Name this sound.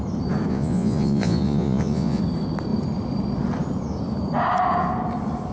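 muntjac deer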